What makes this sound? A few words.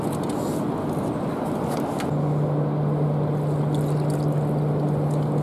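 engine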